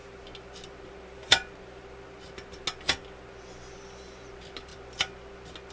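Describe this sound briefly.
Irregular metal clicks and clacks from a homebuilt Zenith 701 flap handle being worked by hand, its spring-loaded lock snapping into and out of the notches of the aluminum detent plate. A steady hum runs underneath.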